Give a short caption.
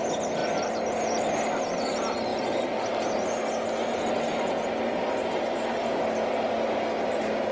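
Radio-controlled Komatsu bulldozer model driving through sand.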